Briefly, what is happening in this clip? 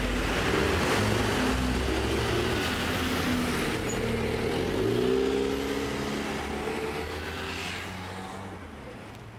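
Road traffic passing on a wet street: a car.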